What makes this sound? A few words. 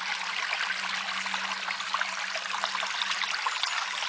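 stream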